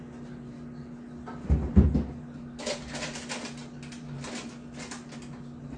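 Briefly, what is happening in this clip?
Samsung combination microwave oven running with a steady low hum. Several knocks and a stretch of crisp clattering clicks sound close by.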